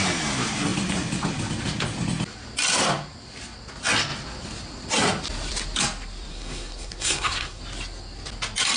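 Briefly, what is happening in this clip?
Steel shovel scraping across a concrete floor and through sand and cement as a dry mortar mix is turned over by hand.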